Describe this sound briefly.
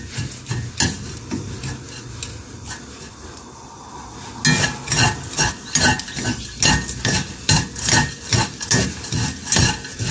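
Wooden chopsticks tossing dried anchovies in a nonstick pan: quick dry clicking and rattling of the small fish against the pan as they are stir-fried over low heat until crisp.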